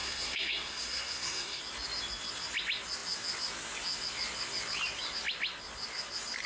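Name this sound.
insects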